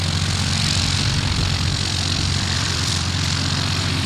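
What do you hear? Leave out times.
Piston engine and propeller of a Piper PA-28-type light aircraft running steadily at taxi power.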